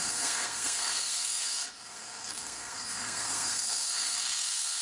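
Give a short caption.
Oxy-acetylene cutting torch hissing loudly as it cuts out an exhaust-manifold bolt.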